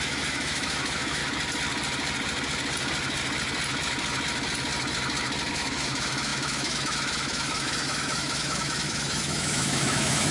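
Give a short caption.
Toy train running on its track: a steady motor drone.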